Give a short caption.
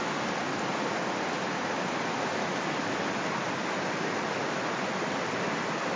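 Steady rushing of a creek running over rocks.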